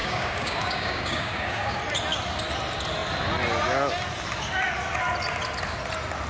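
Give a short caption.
Basketball game sound in a busy hall: a ball bouncing on the hardwood court over a constant din of crowd chatter.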